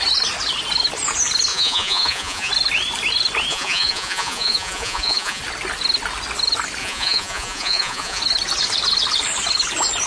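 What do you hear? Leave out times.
Nature ambience of birds singing and chirping over running water.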